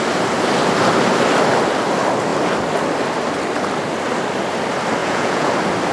Rue Arlette Davids, Wissant, France - Wissant (Pas-de-Calais - côte d'Opale)
Wissant (Pas-de-Calais - côte d'Opale)
Belle journée ensoleillée
C'est marée descendante. La mer joue encore entre les rochers et les galets
ZOOM F3 + Neumann KM 184